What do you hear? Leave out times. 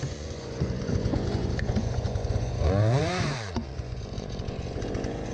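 Husqvarna two-stroke chainsaw running throughout, mostly held at high revs while cutting thin saplings and brush.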